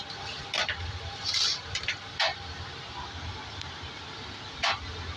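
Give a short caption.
Hard plastic panels of a folding laundry basket clacking and knocking as they are handled and set down on a table.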